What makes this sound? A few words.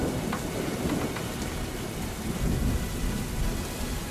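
thunderstorm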